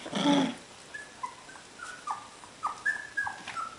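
Young Siberian husky puppies whimpering: a brief louder cry at the start, then a string of short, high squeaks and whines, about three a second.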